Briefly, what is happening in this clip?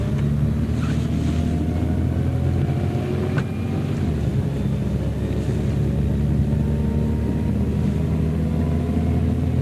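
MCW Metrobus double-decker's Cummins diesel engine running under way, heard from on board.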